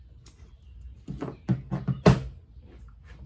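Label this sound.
metal fittings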